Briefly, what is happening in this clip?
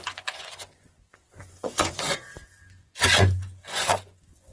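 A series of about a dozen heavy knocks or thuds at an irregular pace, often in pairs, each with a brief ringing tail.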